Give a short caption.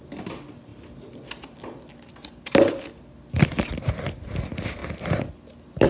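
Plastic slime jars being handled on a stone countertop.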